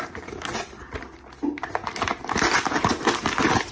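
Cardboard packaging box being torn open by hand: crinkling, tearing rustle, sparse at first and then busy with many sharp crackles from a little under halfway through.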